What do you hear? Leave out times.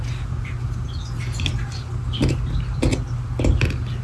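Small, irregular clicks and taps of tweezers and fingertips working on an opened iPhone 2G's metal shield plates and frame, about a dozen scattered through, over a faint steady low hum.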